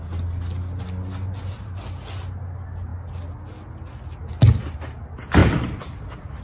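A soccer ball kicked hard on artificial turf, a sharp smack about two-thirds of the way in. About a second later the ball strikes something downfield with a longer, rattling impact, and a lighter thud follows just before the end.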